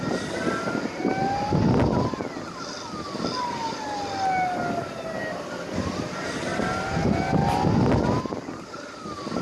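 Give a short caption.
Emergency vehicle siren wailing.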